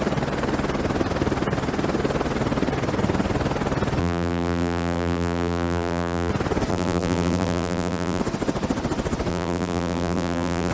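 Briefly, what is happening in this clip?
Black Hawk helicopter running steadily: a dense rotor and engine rumble under a thin, high, steady whine.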